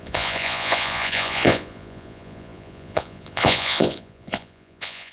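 A cat scrambling across a tiled floor: a series of sharp knocks and thumps with scuffling between them, the loudest thump about a second in.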